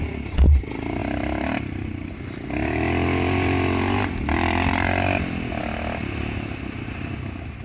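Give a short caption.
Dirt bike engine revving up and down under the rider's throttle, its pitch rising and falling repeatedly.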